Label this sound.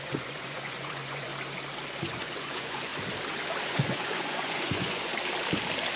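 stream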